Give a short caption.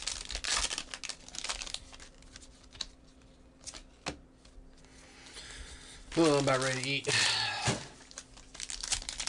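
A foil trading-card pack being torn open and its wrapper crinkled in several short bursts, with cards handled as they come out.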